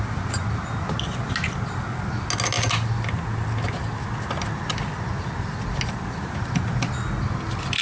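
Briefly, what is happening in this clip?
Light metallic clicks and taps of small steel bolts being handled and started by hand into a transmission valve body.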